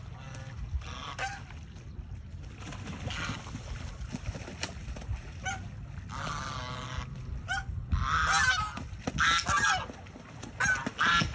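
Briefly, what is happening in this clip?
White domestic geese honking.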